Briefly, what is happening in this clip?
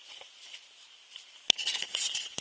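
Footsteps crunching in snow, uneven step after step.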